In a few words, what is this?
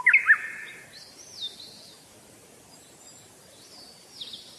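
bird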